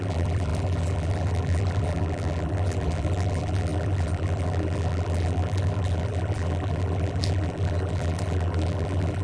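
A steady low hum, with faint scraping and light clicks as a wooden spatula stirs thick simmering gravy in a nonstick pan.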